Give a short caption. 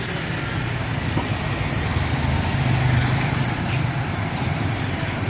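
Street traffic of small motorcycles and scooters passing one after another, their engines swelling and fading as each goes by, with people talking in the background.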